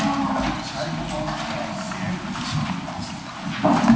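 Background murmur of several people talking in a meeting room, with scattered knocks, clatter and footsteps as people move about and settle. A louder knock comes near the end.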